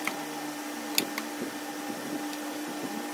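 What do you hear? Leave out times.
Light clicks and taps of a serving utensil against the pan and plate as stir-fried toppings are laid onto a plate of noodles, over a steady hum.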